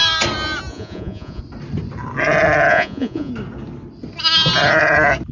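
Newly caught two-day-old lambs bleating three times, loud and close: a short high call, then two longer ones about two seconds apart.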